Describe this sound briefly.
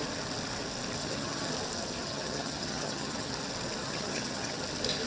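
Whole chickens deep-frying in hot oil, a steady sizzle.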